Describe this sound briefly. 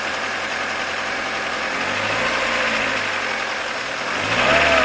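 1997 Mercedes-Benz A-Class four-cylinder petrol engine idling and being revved.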